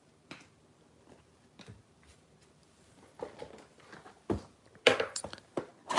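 Soft, scattered taps and rustles of trading cards and a cardboard box being handled, growing into a louder cluster of handling noises near the end as the box is opened.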